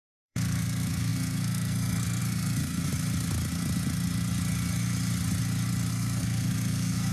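Power grinder cutting into a steel lock on a shipping container door, running steadily and loudly after a brief silence at the start.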